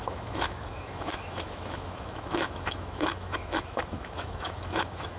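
Close-up eating sounds: chewing, with about a dozen irregular sharp clicks and scrapes of a metal spoon and fork on a wooden plate, over a low steady rumble.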